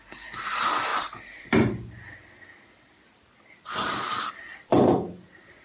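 Aerosol hairspray sprayed twice in bursts of about a second, each burst followed shortly by a sharp knock.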